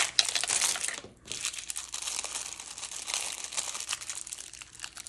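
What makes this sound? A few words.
plastic packaging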